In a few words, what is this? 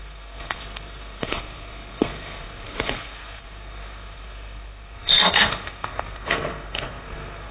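door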